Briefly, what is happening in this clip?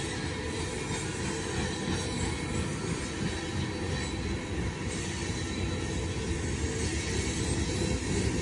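Loaded coal gondola cars rolling past at speed.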